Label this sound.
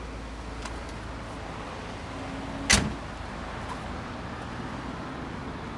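car door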